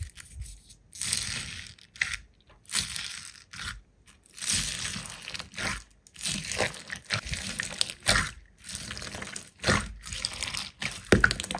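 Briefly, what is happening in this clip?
Slime being squeezed and worked by hand.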